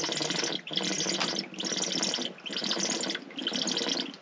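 Ice-cold water glugging out of a bottle in a regular run of glugs, about one every three-quarters of a second, with a single click about a second in.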